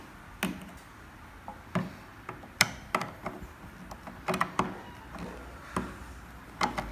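Irregular sharp plastic clicks and taps as the resistance adjuster knob on a fluid rowing machine's water tank is gripped and worked on with a small metal tool.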